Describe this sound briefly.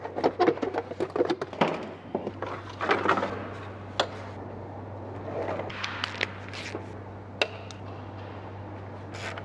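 Hands taking apart a car's engine bay: plastic covers, wiring connectors and hand tools clicking, knocking and scraping at irregular intervals.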